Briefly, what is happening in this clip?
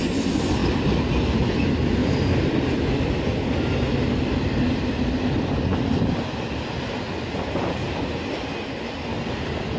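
Autorack freight cars of a long train rolling past, their steel wheels running on the rails in a steady rumble. The rumble swells and eases in stretches as the cars go by.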